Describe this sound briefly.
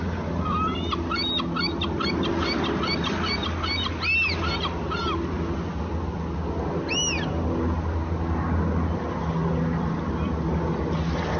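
Seagulls calling.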